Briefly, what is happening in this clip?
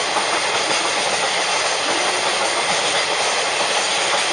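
Freight train hauled by an EF64 electric locomotive passing, a long string of container wagons rolling by with a steady noise of steel wheels running over the rails.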